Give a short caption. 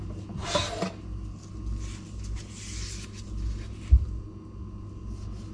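Kitchen knife slicing a tomato on a bamboo cutting board: short scraping strokes and knocks of the blade and board, with a few sharp clatters of dishes and utensils.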